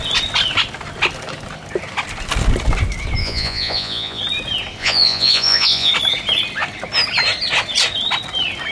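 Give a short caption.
A feeding flock of chestnut-tailed starlings chattering.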